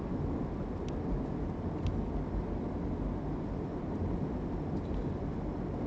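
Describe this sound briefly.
Car driving at steady city speed, heard from inside the cabin: a steady low rumble of road and engine noise, with a couple of faint clicks.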